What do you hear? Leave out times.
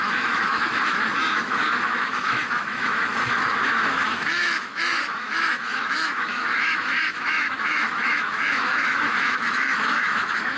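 A large flock of domestic ducks, mostly white Pekins, quacking continuously, many birds calling over one another in a dense, unbroken chorus.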